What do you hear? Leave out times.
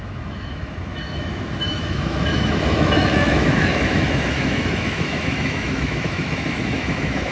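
Brightline passenger train passing at reduced speed, with a Siemens Charger diesel-electric locomotive and coaches.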